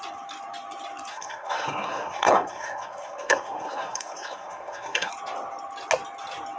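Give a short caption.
Nut driver and metal parts of a Regula 25 cuckoo clock movement clicking now and then as the movement's nuts are unscrewed.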